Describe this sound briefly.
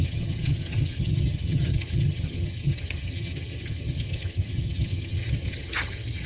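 Steady high hiss and sizzle from a pan on a portable gas camping stove.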